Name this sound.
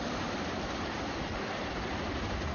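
ocean waves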